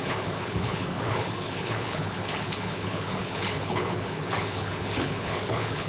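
Scrambled eggs frying in oil in a pan over raised heat: a steady sizzle with fine crackling, and a spatula stirring and scraping through the eggs.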